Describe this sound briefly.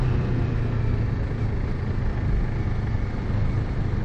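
Kawasaki Ninja 400's parallel-twin engine pulling uphill under load.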